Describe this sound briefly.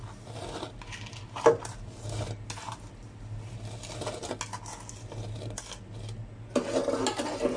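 Spoon scraping and tapping brown sugar out of a ceramic bowl into a steel pot of coconut milk.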